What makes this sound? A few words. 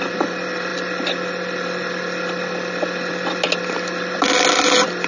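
hum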